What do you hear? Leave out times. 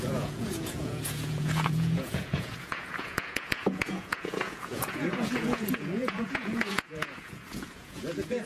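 Indistinct voices over the knocks and rustle of a handheld camera being carried on the move, with a low steady hum through the first part and several sharp knocks.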